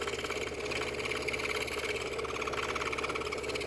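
Scroll saw running steadily, its very fine blade cutting through 1/4-inch birch 5-ply plywood.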